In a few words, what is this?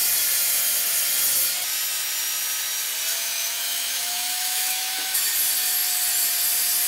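table saw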